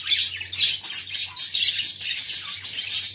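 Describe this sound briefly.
Budgerigars chattering and warbling together.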